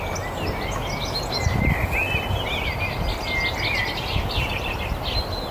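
Several songbirds singing together, a steady run of quick chirps and warbled phrases, over a steady low rumble. A single soft low thump about one and a half seconds in.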